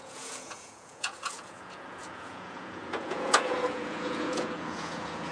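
Light clicks and clinks, then one sharp metallic click just before three and a half seconds in as the Chevy Express van's hood is released and lifted, over a steady low hum.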